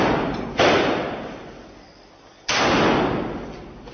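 Two gunshots fired inside a building, about 0.6 s in and 2.5 s in, each followed by a long reverberating decay. The tail of another shot fired just before is still dying away at the start.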